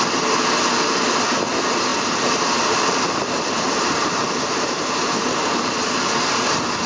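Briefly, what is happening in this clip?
Cimbria Moduflex loading chute outloading dry bulk dolomite into a truck.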